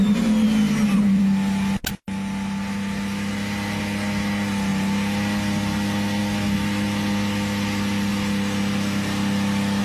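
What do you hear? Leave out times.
Onboard sound of a Mercedes Formula 1 car's turbocharged V6 with an engine failure.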